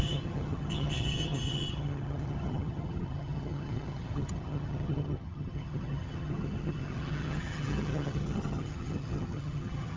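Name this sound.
vehicle horn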